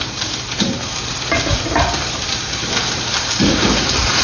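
Carrots, ginger and garlic sizzling in hot oil in a preheated wok, a steady hiss, with a spatula knocking and scraping against the wok a few times as they are stirred.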